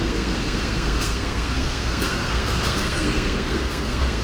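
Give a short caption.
Steady low rumble of street traffic and road noise heard from a moving bicycle, with a few brief light clicks.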